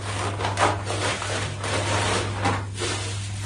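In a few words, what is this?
paper packaging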